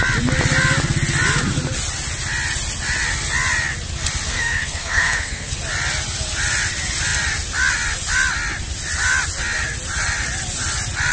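Crows cawing over and over, about two calls a second. A low hum underneath stops about one and a half seconds in.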